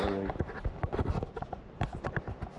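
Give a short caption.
A cast with a baitcasting rod and reel.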